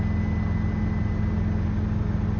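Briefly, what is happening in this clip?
Helicopter in flight: the steady, loud drone of engine and rotor.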